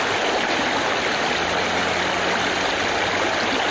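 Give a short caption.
Shallow river water flowing and rippling steadily over stones and a stone weir, with a few brief sharp knocks or splashes here and there.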